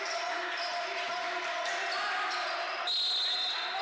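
A basketball being dribbled on a gym floor, about two bounces a second, with sneaker squeaks and voices echoing around the hall. A shrill steady tone sounds for about a second near the end.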